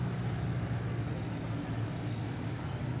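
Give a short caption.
Road traffic.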